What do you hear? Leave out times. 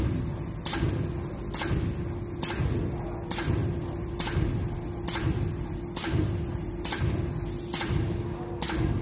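Popcorn-bag aluminium foil mounting machine running.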